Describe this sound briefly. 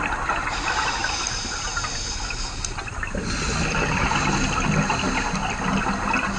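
Scuba regulator breathing heard underwater through a GoPro housing.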